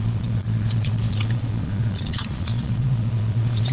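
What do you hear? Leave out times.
Short, scattered rustles and flicks of thin Bible pages being turned to find a passage, over a steady low hum.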